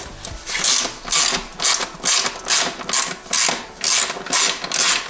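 Hand socket ratchet clicking in short bursts, about two a second, as it is swung back and forth to back out a bolt on a snowmobile's side cover. The clicking starts about a second in and stops just before the end.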